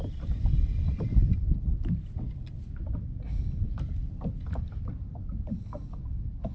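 Wind rumbling on the microphone and choppy water on the sea, with scattered small clicks and knocks from handling the spinning rod and reel.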